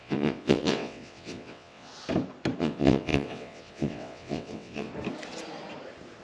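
Irregular clicks, taps and brief scraping of an electrical device and its screws being handled and worked into a wall box.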